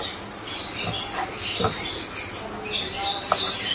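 Spatula stirring chopped vegetables and chicken in a pan, with a few soft scrapes and taps, while birds chirp in the background.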